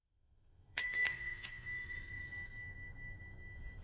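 A small metal bell hung on a wooden door, rung by the door swinging open: three quick strikes about a second in, then a high ringing that fades away.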